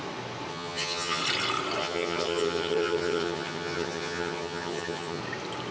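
Water running from a tap, starting about a second in and easing off gradually.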